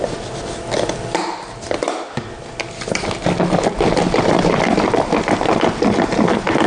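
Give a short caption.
A few sharp clicks as a food container of sliced cucumbers is handled.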